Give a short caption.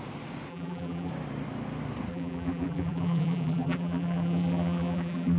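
Motor vehicle engine running and growing steadily louder as it approaches.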